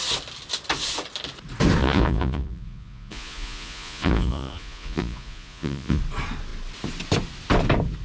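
Wooden pallets knocking and thudding heavily as they are shifted and set down on the plywood floor of a van's cargo area, with several loud thumps and smaller knocks between them.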